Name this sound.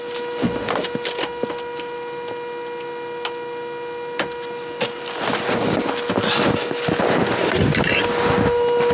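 starter motor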